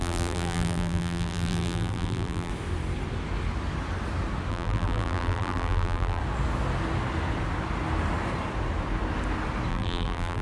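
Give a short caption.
Road traffic: a steady rumble of cars driving along a city street.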